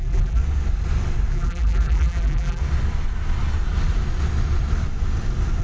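Car driving along a road, heard from inside the cabin: a loud, steady low rumble of road and engine noise.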